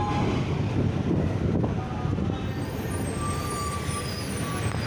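City traffic heard from inside a moving vehicle: a steady rumble of engine and road noise, with a few short, faint tones in the second half.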